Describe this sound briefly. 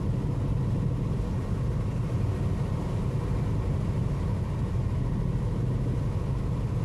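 Helicopter in flight heard from inside the cabin: a loud, steady low rumble of engine and rotor with a thin, steady high whine above it.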